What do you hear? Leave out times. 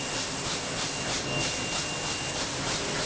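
CT-9914 left-handed plastic-bag wicketer running at production speed: a steady fast mechanical clatter with hiss from its spinning stacking arms and bag-feeding mechanism.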